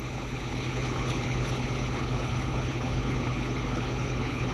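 A truck's diesel engine running steadily, a low even hum that holds one pitch throughout.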